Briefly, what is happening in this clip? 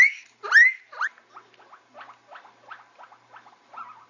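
Guinea pig wheeking.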